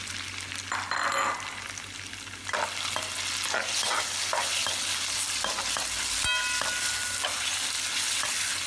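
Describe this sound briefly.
Chopped onion, imitation crab and minced pork sizzling in oil in a wok while a metal spatula stirs them, scraping and clanking against the pan. A few of the strikes ring briefly with a metallic tone.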